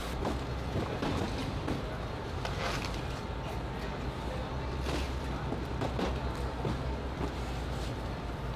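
Steady low machinery hum of a ship's hangar bay, with a dozen or so scattered knocks and thumps of cargo handling as cardboard boxes are set down and stacked on pallets by hand.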